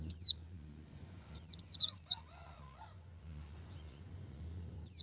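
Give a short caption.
White-eye (pleci) calling.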